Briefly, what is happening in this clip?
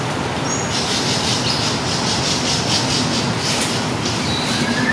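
Birds calling in the forest.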